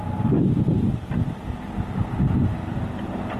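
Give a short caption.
Doosan log loader at work: its diesel engine and hydraulics run with a steady whine.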